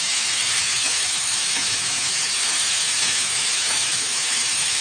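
Grated cabbage and carrot sizzling steadily as they fry in hot oil, stirred with a spatula.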